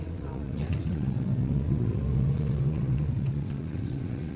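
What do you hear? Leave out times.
Single-decker bus's diesel engine and running gear heard from inside the passenger cabin.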